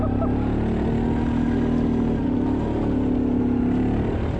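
A Gator utility vehicle's engine running steadily while it tows a second small vehicle through mud and grass, its pitch shifting only slightly.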